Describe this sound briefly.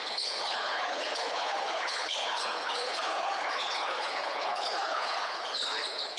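Basketball game sounds in a large indoor stadium: a basketball bouncing on the wooden court amid steady chatter from players and spectators, all echoing in the hall.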